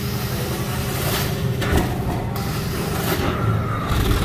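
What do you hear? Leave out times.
Carpet steam-cleaning (hot-water extraction) wand drawn across carpet in repeated strokes.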